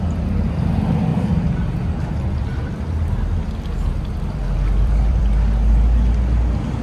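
Outdoor street ambience: a steady noisy wash with a low rumble that swells between about four and a half and six and a half seconds in.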